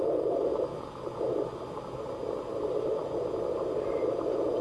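Receiver audio from an Icom IC-7300 in CW mode on the 40-metre band, fed by a loop antenna laid very close to the ground: a steady hiss of band noise squeezed into the narrow CW filter's passband, with a very faint Morse code tone coming and going in it. Still noisy, but the faint signal is readable on the loop.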